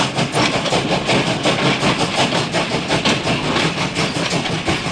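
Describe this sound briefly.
Steam locomotive running, with a steady stream of exhaust chuffs and wheel clatter on the rails.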